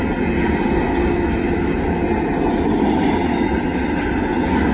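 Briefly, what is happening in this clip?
Double-stack intermodal freight train rolling past: a steady rumble of the container well cars' wheels on the rails.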